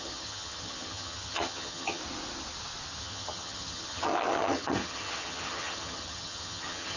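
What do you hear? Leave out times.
A wooden block slid and turned on a wooden workbench.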